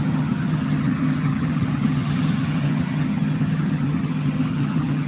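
Claas Dominator 108 combine harvester running steadily while harvesting wheat: a constant low drone with a fainter hiss above it.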